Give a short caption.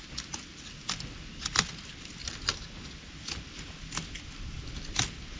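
Dry leaves and twigs crackling as someone moves through dry forest undergrowth: about a dozen short, sharp snaps at irregular intervals over a low steady rumble.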